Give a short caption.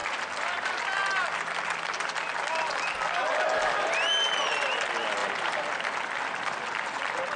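Audience applauding steadily throughout, with a few voices calling out above the clapping.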